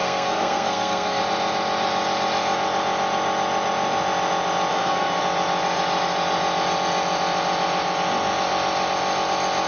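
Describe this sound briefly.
Chinese CO2 laser cutter running a cutting test program: a steady mechanical hum as the cutting head moves along, with a low tone that shifts several times as the motion changes between cuts.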